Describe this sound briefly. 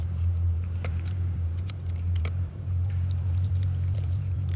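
Dry dead leaves being stripped off succulent plants by hand, crackling and crunching in many small snaps and rustles.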